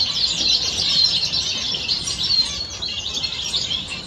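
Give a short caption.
A mixed flock of small finches chirping and calling all at once: a dense, continuous chatter of short high notes with no pause.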